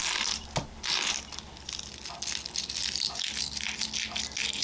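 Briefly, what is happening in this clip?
Hard-boiled eggs being cracked on a wooden cutting board and peeled by hand.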